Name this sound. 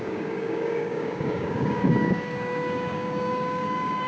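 APU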